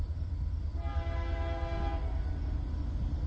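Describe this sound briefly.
Train locomotive's multi-note air horn sounding four blasts: long, short, long, long.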